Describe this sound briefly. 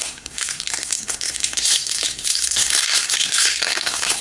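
Foil wrapper of a trading-card pack being torn open and crinkled by hand.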